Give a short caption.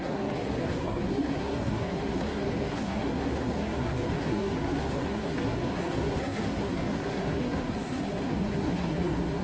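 Freight cars of a mixed train rolling past close by: a steady, loud rumble and clatter of steel wheels on the rails.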